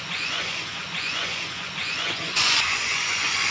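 Small toy quadcopter drone's motors and propellers buzzing overhead, the pitch swelling a few times as it manoeuvres, then getting suddenly louder about two-thirds of the way through.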